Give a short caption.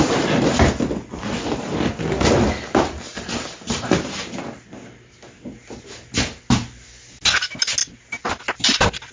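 Rustling and scraping as truck seat parts are handled and fitted back together.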